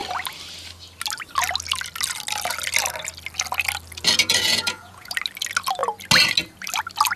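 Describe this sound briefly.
Rose-petal liquid dripping and pouring in short separate spells into a clay bowl as the petals are squeezed and a metal ladle works the liquid.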